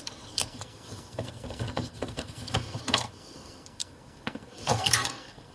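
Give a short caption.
Ratcheting screwdriver clicking in clusters of quick ratchet clicks while backing out screws, with short pauses between runs.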